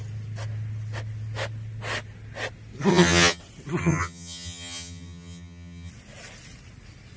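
Tigers chuffing in greeting: two loud breathy, buzzing puffs about a second apart, around two and a half seconds in, with softer short sounds before them.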